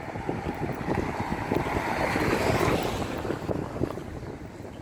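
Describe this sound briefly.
Wind buffeting the microphone in low fluttering rumbles over outdoor street noise.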